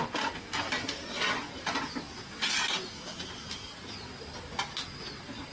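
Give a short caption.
Cookware and utensils knocking and clattering as they are handled.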